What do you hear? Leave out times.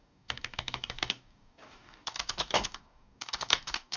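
Steady fast typing on a Razer BlackWidow Chroma V2 keyboard with Razer Yellow linear switches.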